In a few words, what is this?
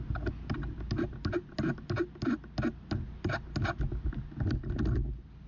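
clicks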